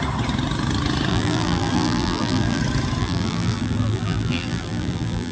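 A steady low engine rumble, like a motor vehicle running.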